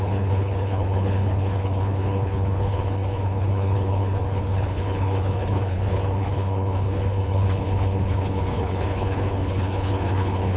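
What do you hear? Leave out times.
Small two-stroke chainsaw engine with a ported muffler powering a go-kart, running at a steady part-throttle speed.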